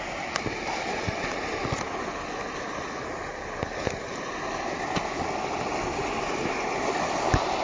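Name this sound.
stream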